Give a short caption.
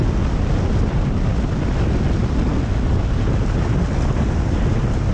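Ride noise of a Suzuki V-Strom motorcycle at road speed, mostly a steady, loud wind roar on the action camera's microphone.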